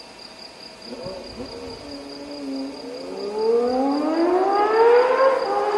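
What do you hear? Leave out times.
Honda CBX 1050's 1047cc inline-six engine accelerating hard as the bike approaches from a distance.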